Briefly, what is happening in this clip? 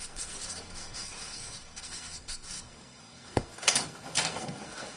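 Quick scratchy strokes of a paintbrush on paper at an easel.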